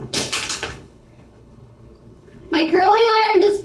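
A young woman's high-pitched, drawn-out vocalizing without clear words, starting in the last third and carrying on past the end. In the first second there are a few short hissy rustles.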